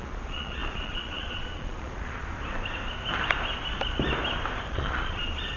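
Insects trilling outside in steady high-pitched stretches that stop and start, over a low rumble, with a few sharp clicks from footsteps or handling.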